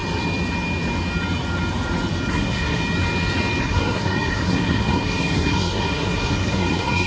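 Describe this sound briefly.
Covered grain hopper cars of a Norfolk Southern freight train rolling past over a grade crossing: a loud, steady rumble of steel wheels on rail, with a few steady high ringing tones held over it.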